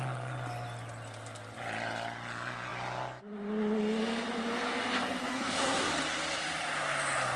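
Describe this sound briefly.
Rally cars at full throttle on a tarmac stage, engines revving high and dropping in pitch at each gear change, in a run of short clips that cut from one car to the next.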